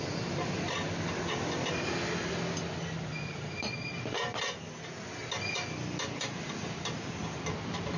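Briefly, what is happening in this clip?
Light hammer taps and metallic clinks from a thin steel ABS sensor disc being straightened on a flat metal block, and the disc clicking against a glass plate as it is checked for flatness. The disc is bent, which keeps the ABS warning light on. The taps come in short irregular clusters throughout.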